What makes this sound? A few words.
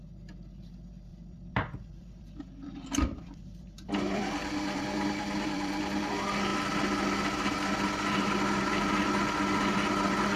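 electric mixer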